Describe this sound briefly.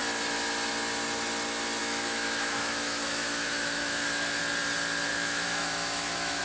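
Steady machine drone made of several steady tones, running evenly without change.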